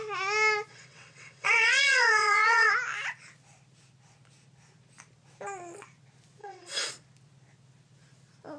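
Baby vocalizing while mouthing his pacifier: two high, wavering cooing squeals, the second longer, followed by a few fainter short sounds and a brief breathy huff.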